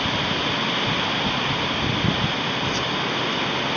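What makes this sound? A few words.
background noise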